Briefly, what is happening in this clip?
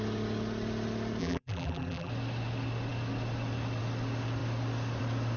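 Gleaner combine harvesters running in the field: a steady, loud, low engine and machinery hum.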